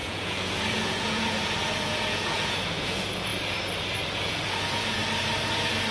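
Goldtech Megajet 3304 KH large-format solvent flex printer running as it prints a flex banner: a steady machine hum with an even whirr over it.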